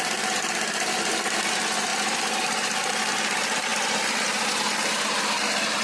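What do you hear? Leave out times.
Power tiller's single-cylinder diesel engine chugging steadily under load as the walking tractor drags its rotavator through wet paddy mud.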